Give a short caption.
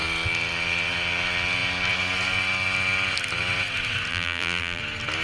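VéloSolex moped's small two-stroke engine running hard, heard from the rider's helmet camera.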